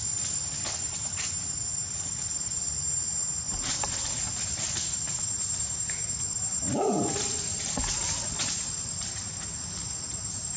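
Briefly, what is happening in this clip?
Insects droning steadily in a high, even tone.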